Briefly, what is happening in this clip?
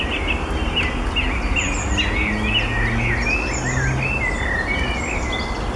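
Small birds chirping and singing in short bursts, on and off throughout, over a steady low background rumble.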